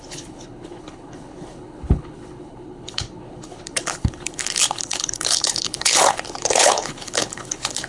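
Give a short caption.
Wrapper of a 2017 Donruss baseball card pack being torn open by hand.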